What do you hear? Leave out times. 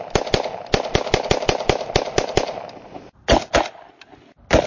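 Saiga 12 semi-automatic 12-gauge shotgun firing.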